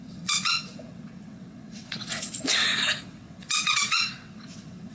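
A dog's squeaky toy ball squeaked in short bursts as it is bitten or squeezed: a quick double squeak about half a second in, then clusters of squeaks around two and four seconds in.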